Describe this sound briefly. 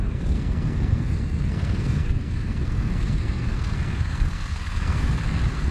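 Light propeller aircraft engine running steadily with a low drone.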